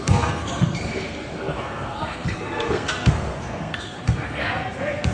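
A basketball being dribbled on a hardwood gym floor, giving irregular low bounces about once a second.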